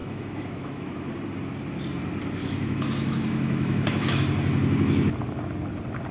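A ladle scraping and knocking a few times inside a metal cooking pot of stew, over a steady low engine-like hum that grows louder and then drops off suddenly about four and a half seconds in.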